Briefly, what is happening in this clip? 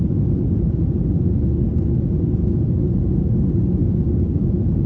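Boeing 737-800 jet engines at takeoff thrust heard inside the cabin as the airliner lifts off and climbs: a steady, deep rumble.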